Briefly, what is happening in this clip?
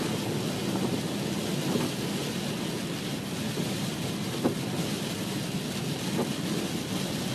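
Heavy rain drumming on a moving car's windscreen and body with road spray, heard from inside the cabin as a steady loud wash. A few sharp knocks cut through.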